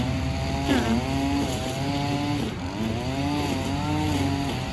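A small engine running steadily, its pitch dipping and rising every second or two.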